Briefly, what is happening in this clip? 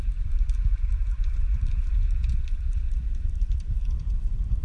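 Seawater heard through a submerged action camera.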